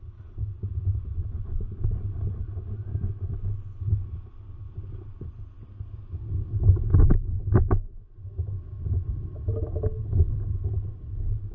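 Wind buffeting the microphone of a camera on an open kayak, a gusty low rumble, with two or three sharp knocks a little past the middle.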